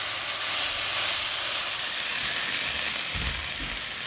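Shredded potato sizzling steadily in a frying pan as it is stir-fried with a silicone spatula. Near the end the sizzle eases and there are a few soft low knocks.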